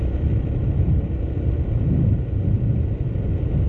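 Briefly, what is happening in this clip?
Motorcycle engine running steadily under way, mixed with a gusty low rumble of wind on the microphone.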